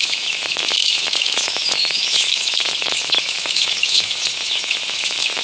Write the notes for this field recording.
Ice from glacier melting in lagoon. Recorded with two hydrophones